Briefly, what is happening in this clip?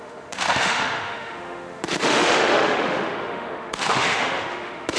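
Phantom Fireworks Double Take 500-gram finale rack firing its nine shots, each with a double burst.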